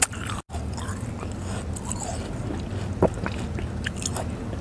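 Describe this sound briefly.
Close-miked chewing of juicy watermelon: wet crunching and mouth smacking.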